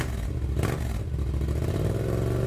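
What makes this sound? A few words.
motorcycle engine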